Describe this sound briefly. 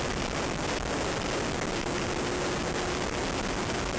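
Steady rush of wind over a motorcycle-mounted camera at road speed, with the motorcycle engine's hum faint underneath, its pitch slowly rising and falling.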